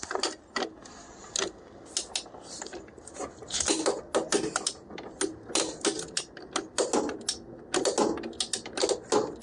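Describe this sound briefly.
Hand tools clicking and knocking against metal engine parts.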